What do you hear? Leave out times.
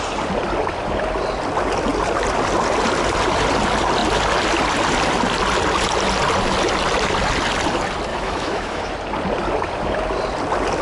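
Fast-flowing river water rushing steadily.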